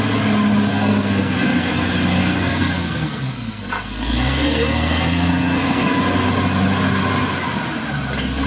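Caterpillar D6R XL bulldozer's diesel engine running hard. Its pitch falls about two and a half seconds in and the sound dips briefly, then it revs back up; a smaller dip comes near the end.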